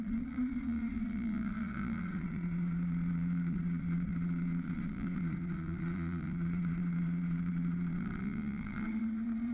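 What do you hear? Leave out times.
Sportbike engine heard onboard on a racetrack, with wind rush.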